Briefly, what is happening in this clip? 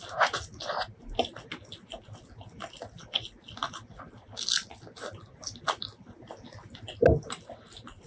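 Close-miked eating of spiced chicken and biryani rice by hand: wet chewing, lip smacks and clicks of the mouth, coming in short irregular bursts.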